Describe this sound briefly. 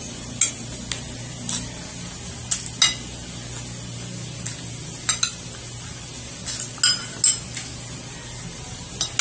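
Metal spoon and fork clinking and scraping against a dinner plate while food is scooped up, in irregular sharp clinks, a few close together.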